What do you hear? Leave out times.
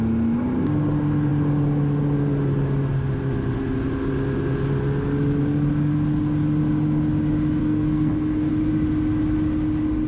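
Boat's outboard motor accelerating.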